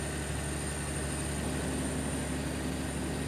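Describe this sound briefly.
Kenworth T800 tractor-trailer's Cummins ISX15 diesel engine running steadily.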